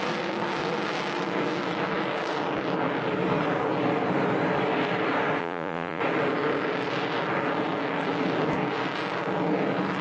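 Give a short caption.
F-22A Raptor's twin Pratt & Whitney F119 afterburning turbofans heard from the ground as the fighter manoeuvres overhead: a loud, steady rushing jet noise with a low drone of engine tones underneath.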